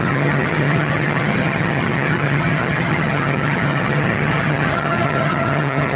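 Ventilation fan blower running: a loud, steady rush of air and motor rumble, with a faint whine coming in briefly near the end.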